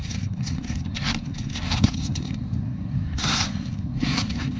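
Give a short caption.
Dry leaves, pine needles and twigs crunching and scraping in irregular loud bursts as a small electric RC truck drives through forest litter.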